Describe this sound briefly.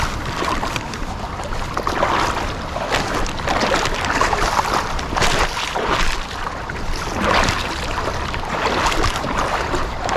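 Small river flowing, with irregular splashing and sloshing of water.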